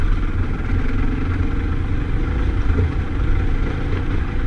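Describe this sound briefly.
Off-road trail motorcycle engine running steadily at low speed over a rutted, muddy track, heard up close from the rider's own bike, with a few brief rises in revs.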